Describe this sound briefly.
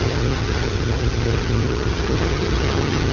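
Steady noise inside a car driving on a waterlogged road in heavy rain: a low rumble of engine and tyres under an even hiss of rain and water spray.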